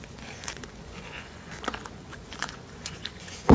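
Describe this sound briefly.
Cured silicone rubber mold being peeled and flexed off a potato, with faint rustling and small clicks.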